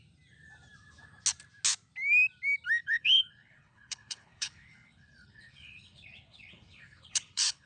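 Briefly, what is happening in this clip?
White-rumped shama giving its rattling 'ketrek' calls.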